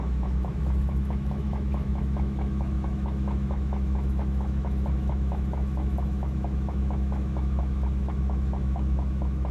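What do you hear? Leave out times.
Caterpillar D4H crawler dozer's diesel engine running steadily under load while push-loading a scraper.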